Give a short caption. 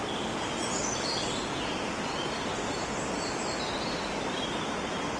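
Woodland ambience: a steady hiss with a few small birds giving short, high calls here and there.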